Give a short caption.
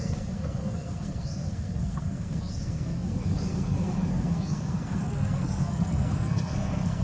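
Outdoor ambience.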